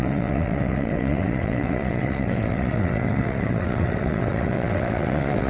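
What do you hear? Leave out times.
Coach bus's diesel engine idling, heard from inside the passenger cabin as a steady low rumble.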